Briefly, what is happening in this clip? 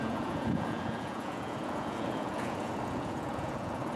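A Volkswagen car drives past over a cobblestone street with tram tracks.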